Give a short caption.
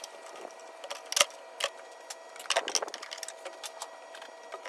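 Sped-up tool work on a generator: a dense run of sharp metallic clicks, clinks and rattles as the fuel tank's bolts are driven out with a cordless drill and socket and the tank is lifted off. The fast playback makes it sound thin and high.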